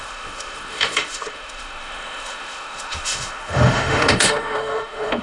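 Clicks, knocks and a scrape as the build plate of an Elegoo Saturn 4 Ultra resin printer is handled and lifted off its arm. There are a few light clicks about a second in, and the loudest clatter comes about three and a half seconds in.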